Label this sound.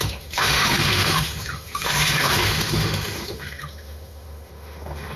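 sponge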